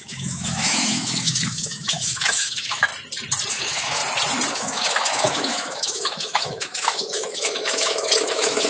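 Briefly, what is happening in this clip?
Tofu deep-frying in a wok of hot oil.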